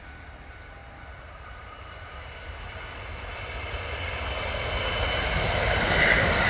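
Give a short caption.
Kintetsu electric train approaching and running past on the track.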